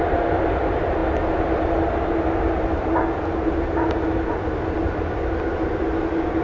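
Korean Air Boeing 777 freighter's twin GE90 turbofans running at high power as it rolls down a rain-soaked runway: a steady, loud jet roar with a constant hum in it.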